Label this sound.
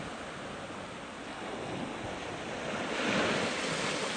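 sea waves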